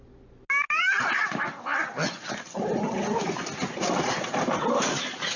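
Cats fighting: starting suddenly about half a second in, a yowl that rises and falls, then a loud, harsh run of screeching.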